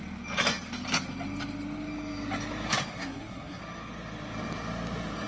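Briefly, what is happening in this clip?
Backhoe loader's diesel engine working as the machine drives and pushes soil with its front bucket.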